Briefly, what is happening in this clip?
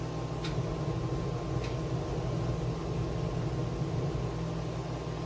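A machine's steady hum with several steady tones, broken by about eight faint sharp ticks.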